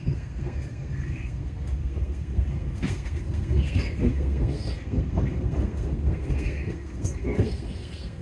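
Passenger train running, heard from inside the carriage: a steady low rumble of the wheels on the track, with short high squeaks scattered through.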